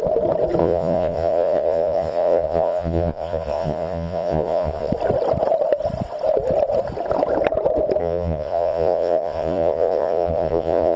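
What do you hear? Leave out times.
Shallow gravel-bed river current heard underwater: a steady gurgling rush with frequent irregular low thuds.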